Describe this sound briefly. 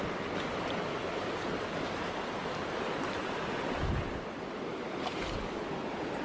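Shallow rocky creek running over stones in a riffle: a steady wash of water.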